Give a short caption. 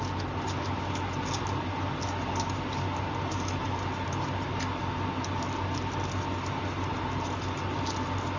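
Fingers peeling and pulling apart raw mirugai clam flesh during cleaning, making many small wet, sticky clicks and squelches over a steady low hum.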